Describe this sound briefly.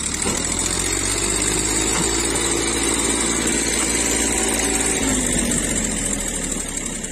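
Massey Ferguson tractor's diesel engine running hard under load while straining to pull a loaded trolley out of deep mud, its pitch rising and falling as the revs change.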